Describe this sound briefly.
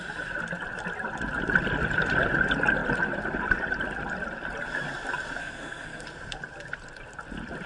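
Scuba diver breathing through a regulator underwater.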